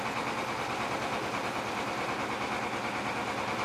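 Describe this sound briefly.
Small boat engine running steadily with a fast, even chugging pulse.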